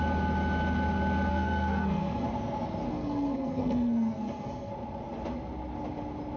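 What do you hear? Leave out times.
KiHa 120 diesel railcar heard from inside the car: the diesel engine runs hard at a steady note.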